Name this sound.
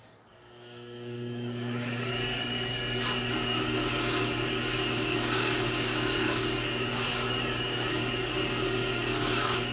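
lathe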